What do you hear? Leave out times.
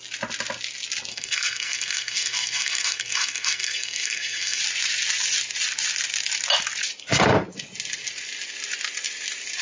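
Oil roti frying in a nonstick pan.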